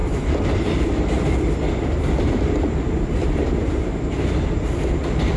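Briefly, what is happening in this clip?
R179 subway train running through the tunnel between stations, heard from inside the car.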